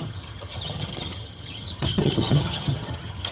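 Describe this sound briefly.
Water poured from a metal bucket into an empty wooden barrel.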